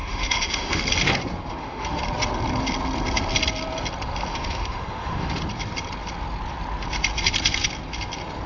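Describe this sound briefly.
Bicycle rattling and clattering over block paving, its metal front rack shaking, over a low wind rumble.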